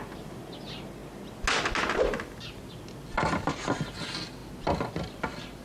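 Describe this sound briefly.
Wooden knocks and clunks: a dozen or so sharp hits at irregular spacing, some in quick clusters of two or three.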